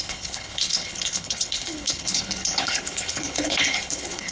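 Besan-battered potato patties deep-frying in hot oil in a kadhai, a steady sizzle full of small crackles and pops. Near the end there is a sharp metal clink as a slotted spoon meets the pan.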